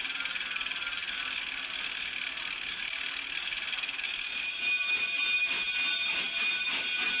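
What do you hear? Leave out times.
K-36 narrow-gauge steam locomotive No. 488 chuffing as it pulls a train out.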